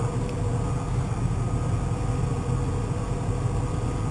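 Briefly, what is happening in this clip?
Case IH Magnum 305 tractor engine running steadily, heard from inside the cab: an even low drone with a faint steady whine above it.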